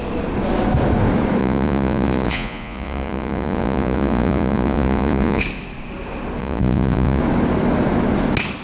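Louisville Slugger Select PWR BBCOR bat hitting pitched baseballs four times, about three seconds apart: each contact is a sharp crack with a short metallic ping.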